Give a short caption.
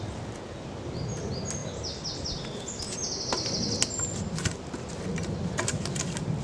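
Dead-wood poles knocking and rubbing against each other as two pieces are worked together by hand, with a few sharp wooden knocks.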